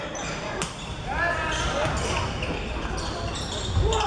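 A volleyball bounced on the hard court floor and then struck hard once, about a second in, as a serve, with shouting voices in an echoing sports hall.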